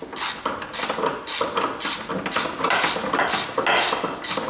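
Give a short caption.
Hand ratchet working a nut through a socket on two long extensions and a swivel joint, clicking in quick, even strokes. A few scattered metal clicks come first.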